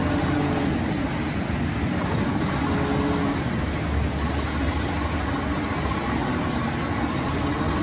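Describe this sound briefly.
Propane (LPG) forklift's engine running steadily, with a few faint wavering tones above the low hum.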